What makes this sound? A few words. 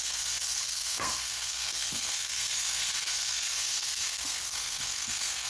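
frying pan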